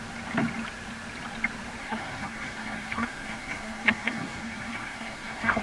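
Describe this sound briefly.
Double-bladed paddle stroking through the water beside a cedar strip canoe, with irregular small splashes and drips, over a steady low hum.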